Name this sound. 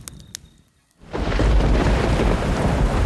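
thunderstorm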